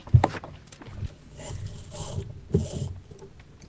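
Scattered light knocks and clicks of gear being handled on a sailboat deck, including a red plastic fuel jerry can being passed down, with a stronger knock about half a second in and two short hissing rustles a little past the middle.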